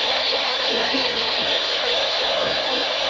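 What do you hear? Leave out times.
Loud, steady hiss of static, even and unchanging.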